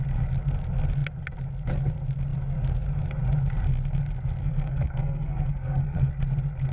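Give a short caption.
Fat-tire mountain bike rolling over packed snow and frozen dirt: a steady low rumble from the tyres and frame, with a few sharp knocks and rattles from bumps in the trail.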